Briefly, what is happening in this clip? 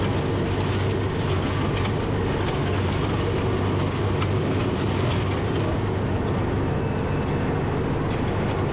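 John Deere 4066M tractor's diesel engine running steadily under load, driving a Fieldmaster GM180BB flail mulcher that is shredding gorse.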